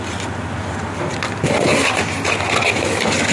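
Paper instruction booklet and card being handled: a cluster of rustles and light clicks starting about a second in.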